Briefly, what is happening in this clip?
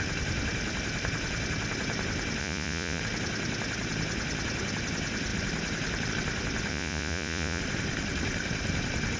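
Helicopter in flight, heard close to the airframe: a steady, rapid beat of the rotor blades with a steady high-pitched whine over it.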